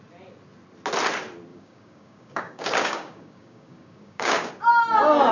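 A hall audience clapping together in single group claps, three times about a second and a half apart, following a leader's claps in a clap game. Near the end, crowd voices break out.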